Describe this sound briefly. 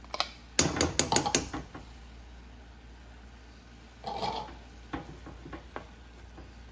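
A metal spoon knocking and scraping against an enamel saucepan as a thick onion paste is tapped off into the gravy.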